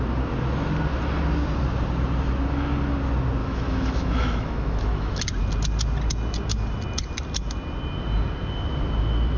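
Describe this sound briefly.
Ratchet-strap hooks and buckles clinking and rattling against a trailer's side as cargo straps are handled.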